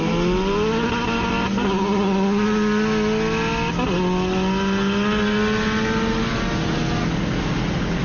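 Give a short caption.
Hyundai Veloster N's turbocharged 2.0-litre four-cylinder heard from inside the cabin.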